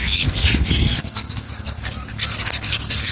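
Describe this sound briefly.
A flock of gulls calling, many high-pitched squawking calls overlapping without a break.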